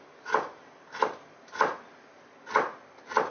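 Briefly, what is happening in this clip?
Kitchen knife slicing bitter melon (goya) on a cutting board.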